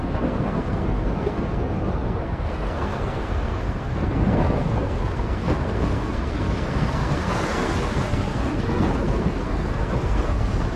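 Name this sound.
sea waves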